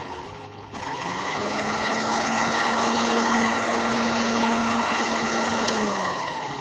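Electric countertop blender puréeing roasted eggplant with yogurt and tahini into baba ganoush. The motor starts, rises in pitch to full speed about a second in, runs steadily, then winds down near the end.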